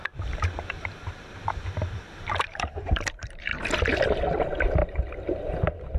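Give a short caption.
Muffled underwater swimming-pool noise picked up by a submerged camera: a steady low rumble of water.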